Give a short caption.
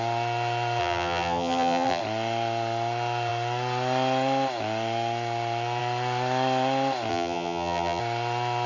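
Large two-stroke Stihl MS720 chainsaw ripping lengthwise through an oak log at full throttle.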